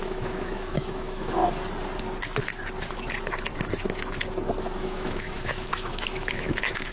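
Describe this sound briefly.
A small white dog chewing and biting its food, with irregular sharp, crunchy clicks of the bites throughout.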